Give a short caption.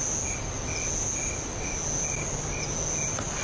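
Night insects chirping.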